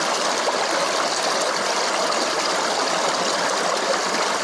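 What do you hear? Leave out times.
Running stream water babbling in a steady, unbroken rush.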